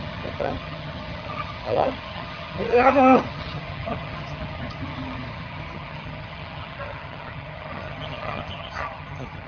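A dog barking or yipping briefly, twice: a short call about one and a half seconds in and a louder, longer one about a second later.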